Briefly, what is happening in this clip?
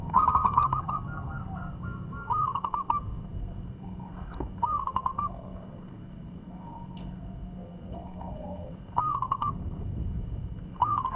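Zebra dove singing: short, staccato cooing notes. A few scattered phrases come first.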